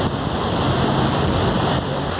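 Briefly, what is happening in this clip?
Outdoor ambience of wind on the microphone and surf, with a steady low hum.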